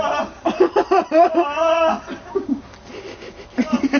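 People laughing in short, choppy bursts for about two seconds, then laughing again briefly near the end.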